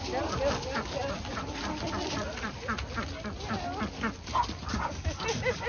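A dog vocalizing with faint, wavering high whines scattered through the moment.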